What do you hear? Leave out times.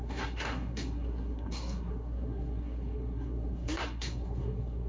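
Metal kitchen tongs clinking and knocking against a pot and a plastic blender jar as boiled tomatoes are moved from one to the other: a dozen or so scattered sharp clicks, a few close together, over a steady low hum.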